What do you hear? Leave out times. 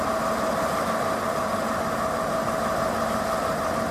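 Class 43 HST power cars' diesel engines running steadily with a whine.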